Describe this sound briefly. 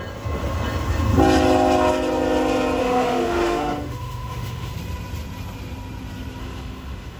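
Diesel freight locomotive's air horn sounding two long blasts, a chord of several steady tones, as the train approaches a grade crossing. The rumble of the BNSF manifest train's locomotives and freight cars rolling past follows, with wheels clacking on the rails.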